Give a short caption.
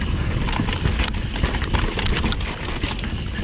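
Mountain bike running fast down a rough dirt trail, heard from a helmet camera: a steady rumble of tyres and wind on the microphone, with the bike rattling and knocking over bumps and roots.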